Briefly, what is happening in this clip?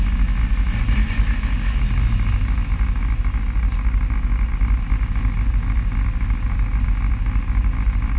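Off-road vehicle running steadily along a trail, a continuous low rumble without changes in pitch.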